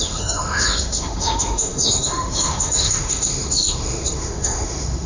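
Small birds chirping busily in many short, quick calls.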